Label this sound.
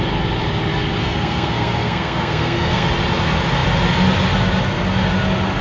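machinery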